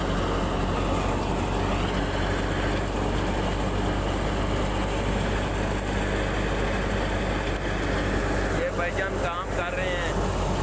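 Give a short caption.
Tractor-driven wheat thresher running steadily at working speed: a constant engine and machine hum with steady tones.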